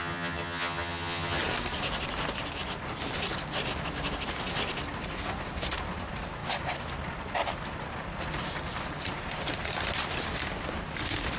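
A folded paper boat being unfolded by hand: the thin paper rustles and crinkles, with a couple of sharper crackles about six and a half and seven and a half seconds in.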